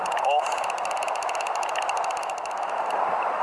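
Steady rushing wind and sea noise on the microphone, with a fast, even ticking high up that stops about three seconds in.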